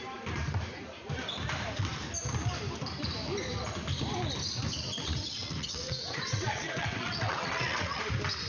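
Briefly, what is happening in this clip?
A basketball being dribbled and bounced on a hard gym court during a game, with a steady mix of players' and spectators' voices and shouts, echoing in the large hall.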